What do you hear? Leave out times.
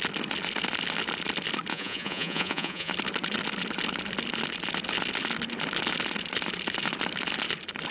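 Mountain bike ridden fast over a dirt singletrack, heard from a camera on the bike or rider: a steady rush of wind on the microphone, with constant clattering and rattling from the bike over the rough ground.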